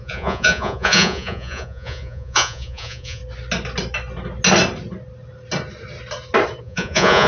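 A serving utensil clinking and scraping against a bowl and a plate as food is dished up: scattered sharp clinks, with a longer scrape near the end.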